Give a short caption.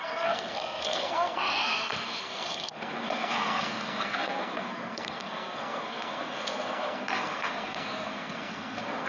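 Stunt scooter wheels rolling on concrete skate-park ramps.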